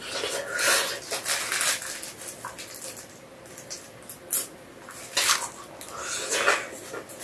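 Close-miked mouth sounds of eating braised chicken feet: wet chewing, sucking and lip smacks in irregular bursts.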